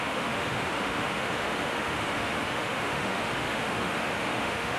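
Steady, even rushing noise on the flight deck of an Airbus A321 in cruise flight.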